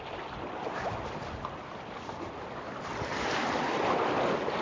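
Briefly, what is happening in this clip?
Sea water sloshing and washing against the pier's lower landing and pilings.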